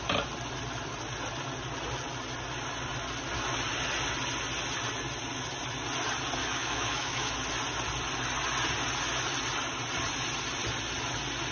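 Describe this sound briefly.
Chicken fajitas with peppers and onions sizzling in a hot skillet.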